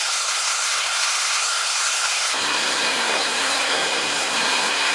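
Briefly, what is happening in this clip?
Shot-blasting nozzle firing medium-grit glass media against a bare steel car body: a loud, steady hiss of air and grit.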